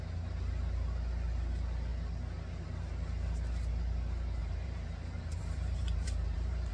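Steady low mechanical hum, like a motor running, with a few faint light clicks about halfway through and again near the end.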